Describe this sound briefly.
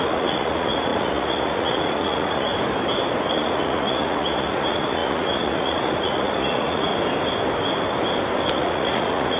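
Steady forest ambience: a continuous pulsing insect trill on one high note over an even background hiss.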